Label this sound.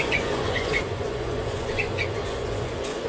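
bulbul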